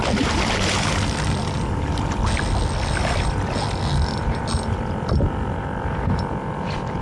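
Water splashing beside a stand-up paddleboard, loudest in a splash near the start as the hooked tarpon surfaces, then lapping water with two dull knocks about five and six seconds in.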